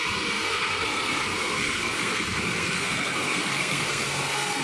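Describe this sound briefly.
Mahindra Arjun Novo 755 DI 4WD tractor running under load while its rear rotavator churns through flooded paddy mud during puddling.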